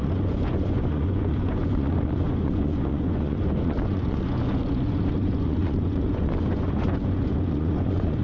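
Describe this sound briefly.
Harley-Davidson Fat Boy's V-twin engine running steadily at cruising speed, with wind rushing over the microphone.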